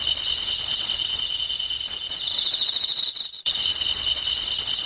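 High-pitched, rapidly pulsing trill of insects, steady throughout, cutting out abruptly for a moment about three and a half seconds in.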